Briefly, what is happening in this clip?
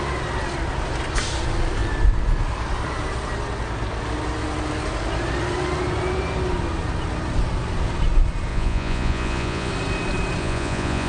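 Heavy dump truck's diesel engine running with a steady low rumble, its pitch rising and falling as it works.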